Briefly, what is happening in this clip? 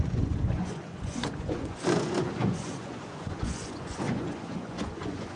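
Wind buffeting the microphone over the wash of choppy sea around a small open boat, rising and falling in gusts.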